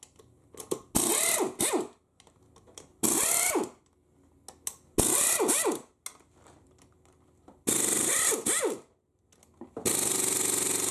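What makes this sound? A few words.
impact wrench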